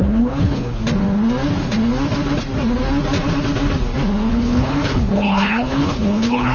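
Honda Civic EK3 hatchback's engine heard from inside the cabin, revving up and dropping back sharply about eight times as the car is driven hard, with sharp clicks in between.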